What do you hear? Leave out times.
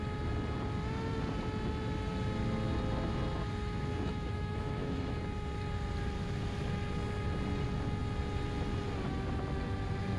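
Brushless motor and propeller of an FPV flying wing, recorded on board, running with a steady whine over wind rush.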